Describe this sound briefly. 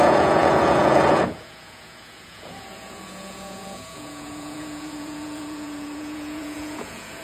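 Toybox 3D printer's motors moving the print head and bed during its warm-up test.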